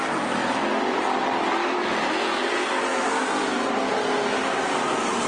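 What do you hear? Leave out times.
Stock cars running hot laps on a dirt oval: several engines blend into a continuous loud drone, their pitch rising and falling as the cars pass.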